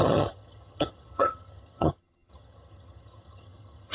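Pot of thick curry gravy bubbling and stirred with a wooden spatula: a burst of hiss in the first half-second, then a few short separate plops and knocks about a second apart, the last just before the end.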